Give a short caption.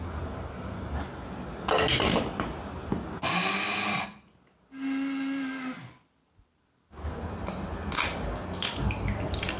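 Short, edited snippets of a small electric grinder whirring as it grinds oats into flour, cut off abruptly, between handling knocks and light clicks.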